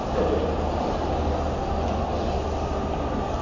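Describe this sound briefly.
Steady background noise of a large indoor shopping mall: a constant low hum under a faint wash of distant, indistinct voices.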